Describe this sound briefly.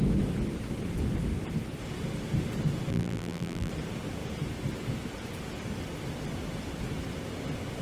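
Rolling thunder.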